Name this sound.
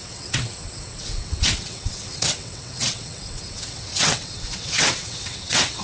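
machete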